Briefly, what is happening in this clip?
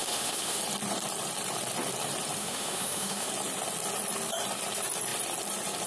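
Masala simmering with a low, steady sizzle in an aluminium pressure cooker under freshly added soaked rice, with a few sharp metal clinks.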